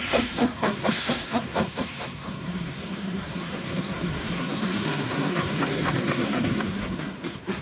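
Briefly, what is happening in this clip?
Narrow-gauge steam locomotives at work.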